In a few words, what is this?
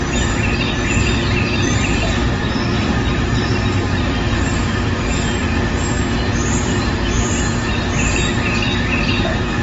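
bird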